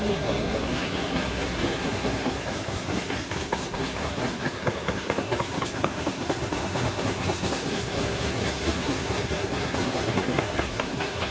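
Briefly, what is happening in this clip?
2M62 two-section diesel locomotive (2M62-1146) pulling a freight train away from the station under power, its two-stroke V12 diesels giving a heavy low drone that grows louder as it approaches.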